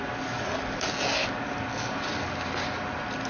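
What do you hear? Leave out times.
Plastic deli cup and its snap-on lid being handled.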